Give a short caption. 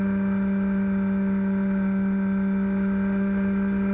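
A model airplane's motor and propeller running steadily at flight throttle, heard from a camera on the airframe as a strong steady hum.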